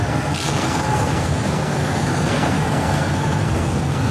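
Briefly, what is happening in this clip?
Several youth mini quad ATV engines running hard together as the quads race around a dirt oval, a steady, continuous din inside an indoor arena.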